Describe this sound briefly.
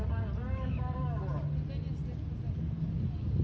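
Engines of a column of 1960s-era Soviet vehicles approaching, led by a GAZ-69 jeep.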